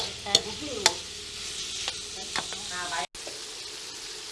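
Metal spatula scraping and knocking against an aluminium wok while apple snail meat stir-fries in curry paste, sizzling in the pan. Several sharp strokes come in the first part, then the sound cuts out for an instant and only a steadier, quieter sizzle follows.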